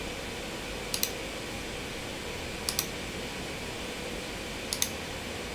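Computer mouse clicking: three quick pairs of clicks, about a second and a half to two seconds apart, over a faint steady hiss.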